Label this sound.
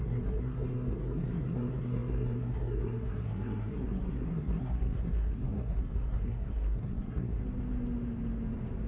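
car engine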